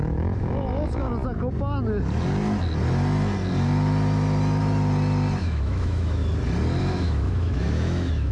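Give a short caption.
Quad (ATV) engine heard from the rider's seat, revving up and easing off again and again as it is ridden over rutted sand and mud, its pitch rising and falling many times.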